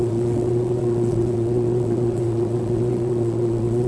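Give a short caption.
Room tone: a steady hum with one constant pitched tone and no other sound of note.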